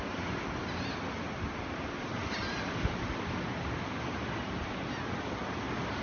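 Steady wash of surf breaking on the shore, heard from high above, with wind buffeting the microphone. A few faint gull calls sound about two and a half seconds in.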